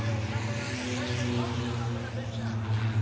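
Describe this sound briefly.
A pack of short-track stock cars racing, their engines droning steadily. Cars pass close several times with rising and falling sweeps.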